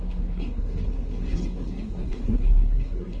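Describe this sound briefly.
Coach bus engine and road rumble heard from inside the cabin as the bus drives, with light clicks and rattles.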